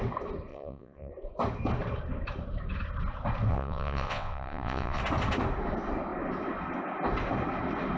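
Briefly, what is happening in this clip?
Class 117 diesel multiple unit running along the line, heard from inside the rear cab: a steady low rumble with a constant drone from the engines and transmission, broken by irregular sharp knocks and rattles.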